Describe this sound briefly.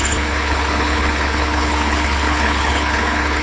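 Chester metal lathe running, with a facing cut on a bar.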